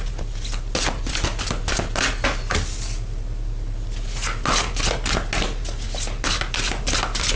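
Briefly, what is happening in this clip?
Irregular light clicks and taps.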